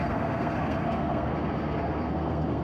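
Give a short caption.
Wheat threshing machine running steadily under power, a loud continuous mechanical drone as it threshes and pours out grain.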